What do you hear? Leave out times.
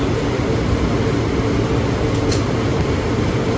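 Steady rushing noise of an indoor shooting range's air-handling ventilation.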